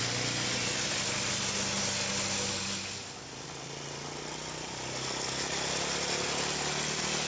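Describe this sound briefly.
Small quad bike engines running and revving on a dirt track, rising and falling in pitch.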